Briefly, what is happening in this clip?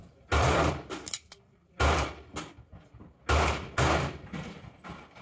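Gunshots at a shooting range.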